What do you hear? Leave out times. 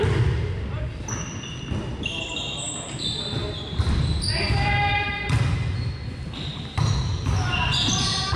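Volleyball players' voices calling and chattering, echoing in a large gym, with a few sharp smacks of the volleyball being hit or landing on the hardwood floor and short high sneaker squeaks.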